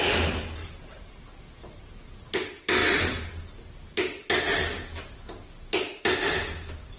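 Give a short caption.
Hammer blows knocking a seal out of a THM-125C transmission case.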